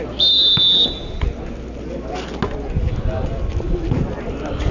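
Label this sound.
referee whistle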